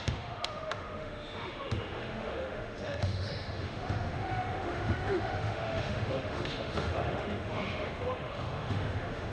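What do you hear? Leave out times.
A basketball being dribbled on a hardwood gym floor.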